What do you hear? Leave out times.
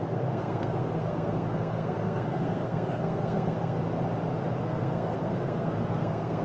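Steady road and engine noise of a moving car, heard from inside the cabin: an even low rumble with tyre hiss, no changes.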